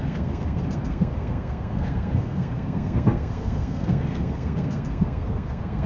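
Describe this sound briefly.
Steady low rumble of a train running, heard from inside a passenger carriage, with a few faint clicks and rattles.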